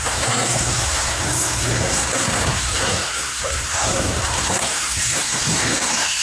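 Choppy river water sloshing and splashing, an even rushing noise with a low rumble underneath that fades out near the end.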